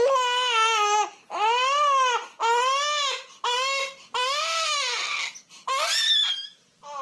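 One-month-old baby wailing hard, about eight loud cries in a row, each arching up in pitch and falling back, with quick gasps between them. A hunger cry, as the father reads it: the baby seems to want milk.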